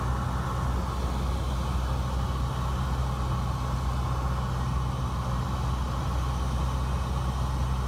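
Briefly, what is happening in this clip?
Cessna 182's piston engine and propeller running with a steady low drone, heard from inside the cabin while the plane is on approach to land.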